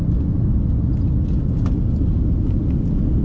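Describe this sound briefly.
Cabin noise of an Airbus A330-900neo on final approach: a steady low rumble of its Rolls-Royce Trent 7000 engines and airflow past the fuselage.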